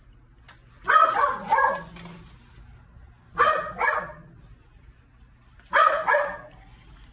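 Small crated dogs barking in three short bursts of about two barks each, with pauses between.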